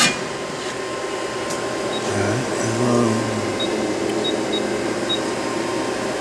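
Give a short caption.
Okuma Cadet LNC-8C CNC lathe running with coolant spraying inside its enclosure.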